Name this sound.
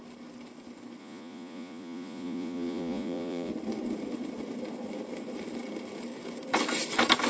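stirring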